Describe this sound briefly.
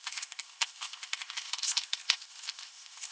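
Irregular metallic clicks, clinks and rattles of hands handling small hard parts inside a scooter's under-seat storage compartment.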